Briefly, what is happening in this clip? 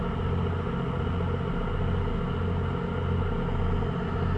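Boat engine running steadily under way: a low drone with a regular throb.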